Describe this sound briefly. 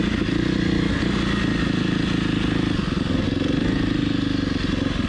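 Kawasaki KLX300R dirt bike's single-cylinder four-stroke engine running under way on a dirt trail, its revs shifting up and down with the throttle.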